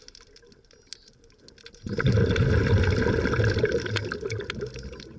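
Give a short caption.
Scuba diver breathing through a regulator, heard underwater.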